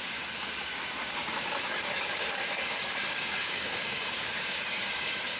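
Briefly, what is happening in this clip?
Freight train wagons rolling past close by: steady wheel and rail noise with clickety-clack over rail joints, swelling louder now and then as wagons pass.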